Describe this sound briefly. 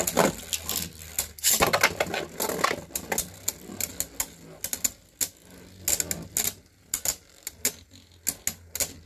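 Beyblade Burst spinning tops clashing in a plastic stadium.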